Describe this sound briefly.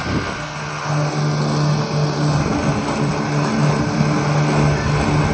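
Remote-controlled electric-drive lawn mower with a rotary mower deck, running across a lawn with a steady low hum.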